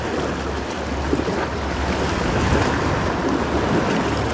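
Steady wash of wind and sea water, with a low hum underneath.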